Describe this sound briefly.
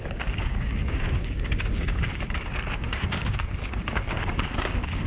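Mountain bike ridden over rocky trail: wind rumbling on the microphone, tyres rolling over rock and gravel, and a constant clatter of small knocks and clicks from the bike over the bumps.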